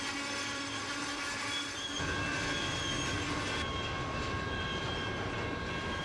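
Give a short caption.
Freight train of covered hopper cars rolling past, the wheels rumbling and clattering over the rail, with a steady high-pitched wheel squeal.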